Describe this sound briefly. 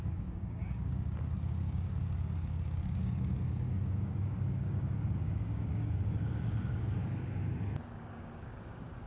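Motor vehicle engines running: a steady low hum.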